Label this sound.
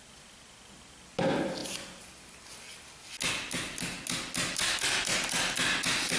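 plate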